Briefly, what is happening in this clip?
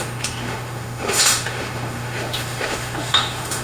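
Cutlery clinking and scraping on plates and bowls at a family meal, in scattered sharp taps, a few of them louder.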